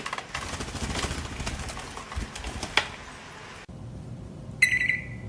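A wet blue-and-yellow macaw flapping and shaking its feathers: a run of rustling, spattering bursts with a sharp click near the end. Then, after a cut, an African grey parrot gives a single short beep-like whistle, the loudest sound here, that dips in pitch as it ends.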